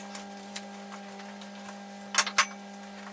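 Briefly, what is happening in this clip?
Irregular metallic clinks and knocks as wheels and their axles are fitted onto a metal tube frame.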